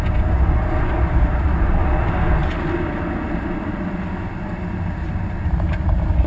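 Cabin sound of a 2011 Subaru WRX driven on a wet track: its turbocharged EJ255 flat-four engine and deep road and tyre rumble. The sound eases off a little about halfway and builds again near the end.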